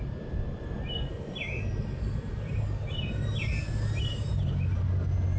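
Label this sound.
bird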